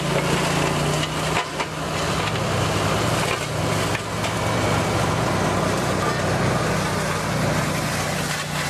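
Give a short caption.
Tow-behind ATV flail mower's engine running at a steady drone while its flails shred brambles and woodland undergrowth, with continual crackling and snapping of stems and twigs.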